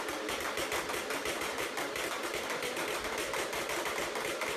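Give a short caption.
Two Nerf Rival Nemesis flywheel blasters firing foam balls in rapid full-auto over the hum of their spun-up motors.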